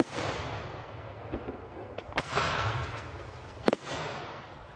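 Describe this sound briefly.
Aerial fireworks display.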